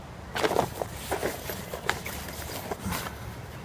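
Small plastic food containers and packaging being handled on a stone bench: light knocks and rustles in several short clusters.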